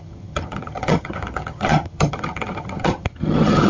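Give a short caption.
Small magnetic balls clicking and snapping into place as sheets of them are pressed and laid onto a model built of the balls: many sharp, irregular clicks.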